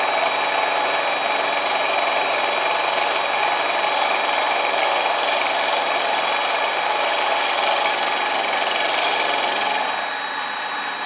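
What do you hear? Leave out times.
Kent Bridgeport-clone vertical milling machine cutting aluminium.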